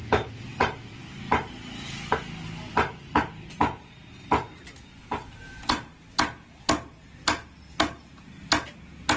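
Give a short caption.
Heavy butcher's cleaver chopping mutton on a round wooden log chopping block.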